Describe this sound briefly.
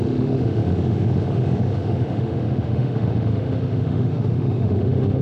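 Motorcycle engine running steadily at a low, even pace, as picked up by a camera motorbike's microphone.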